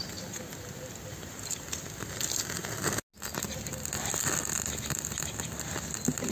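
Dry twigs and kindling of a small campfire crackling and snapping as they catch, mixed with rustling as tinder is fed in by hand. The crackles are sparse at first and come thick and sharp in the second half, after the sound cuts out briefly.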